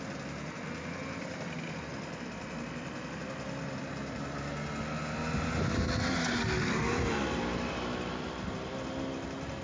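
Vintage two-stroke moped engine riding past close by: it grows louder to a peak about six seconds in, then drops in pitch and fades as it goes away. Other mopeds run steadily in the background throughout.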